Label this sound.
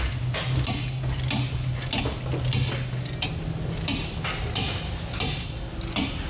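hand tool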